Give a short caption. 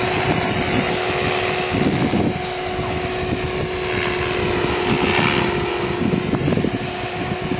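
SJM430 radio-controlled helicopter in flight: a steady pitched hum from its motor and rotor head.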